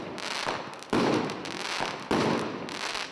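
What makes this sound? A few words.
fireworks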